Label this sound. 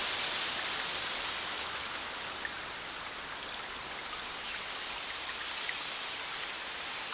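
stream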